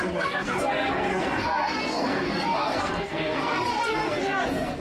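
Several people talking over one another: steady overlapping chatter with no single clear voice.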